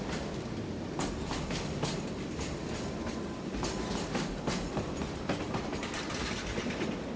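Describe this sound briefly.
Train rolling along the track: a steady rumble with irregular clacks of the wheels over the rails.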